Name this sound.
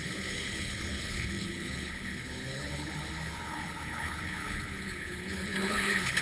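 kart engine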